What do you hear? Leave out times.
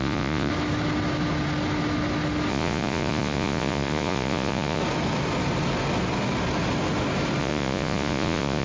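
Funicular drive machinery running: the DC drive motors and gearboxes turn the large drive pulley that carries the steel haul rope.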